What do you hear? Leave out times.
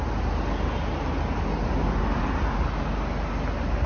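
Steady street traffic noise from passing cars on a busy city road.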